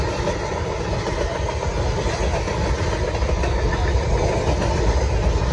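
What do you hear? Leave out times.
CSX freight train at a grade crossing.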